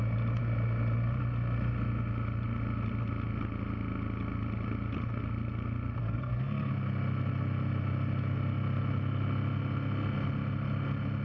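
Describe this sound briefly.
Yamaha TW200's air-cooled single-cylinder four-stroke engine running steadily under way.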